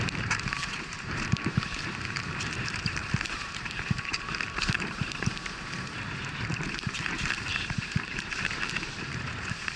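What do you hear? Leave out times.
Skis hissing and scraping over snow at speed, with wind rushing over the camera microphone and scattered short knocks and clatters from the skis and poles.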